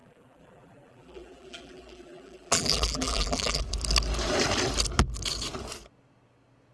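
Water running from a tap into a mop bucket, a loud splashing rush. It starts suddenly about two and a half seconds in and cuts off abruptly some three and a half seconds later.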